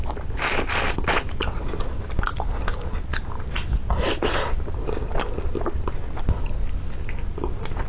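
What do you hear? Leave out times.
A person eating curried meat and rice by hand: chewing, lip-smacking and biting and sucking meat off a bone, heard as many irregular wet clicks and smacks.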